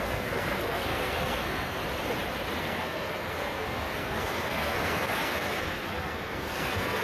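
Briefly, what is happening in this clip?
Sea surf at night.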